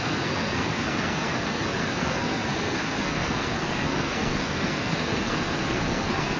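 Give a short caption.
Steady rush of the fast-flowing Brooks River, an even, unbroken wash of water noise.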